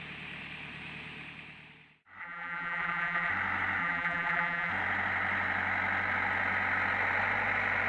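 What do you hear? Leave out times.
Zetor 7011 tractor's four-cylinder diesel engine running steadily as it works a potato spinner digger through the field.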